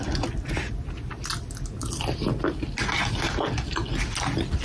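Close-miked chewing of a forkful of chicken topped with crusted cheese and bacon: faint wet mouth clicks and small crunches, several a second, starting about a second in.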